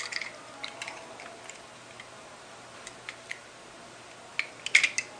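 Light, scattered clicks and taps from two small diecast toy cars being handled and turned over in the hand, with a cluster of sharper clicks near the end.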